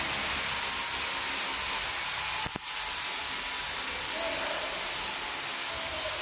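Flow-wrap packaging machinery running with a steady hissing whir, with a sharp click about two and a half seconds in and another near the end.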